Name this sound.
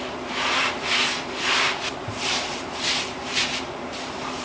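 sponge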